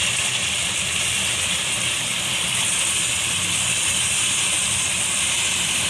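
Hot oil-rich masala sizzling steadily in a metal pan as freshly washed moongre (radish seed pods) are tipped into it. The sizzle cuts off suddenly near the end.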